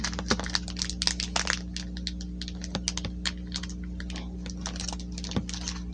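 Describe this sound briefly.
Foil Pokémon booster-pack wrapper crinkling and crackling in irregular bursts as fingers pick at its back seam, trying to peel it open rather than tear it. A steady low hum runs underneath.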